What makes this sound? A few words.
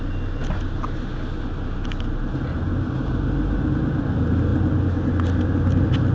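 bus engine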